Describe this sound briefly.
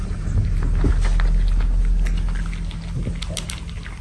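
French bulldog puppy eating food from a plastic bowl: a run of quick, irregular crunches and clicks.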